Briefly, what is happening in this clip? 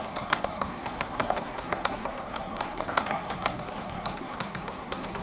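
Typing on a computer keyboard: irregular runs of key clicks with short pauses between them, over the steady noise of a fan.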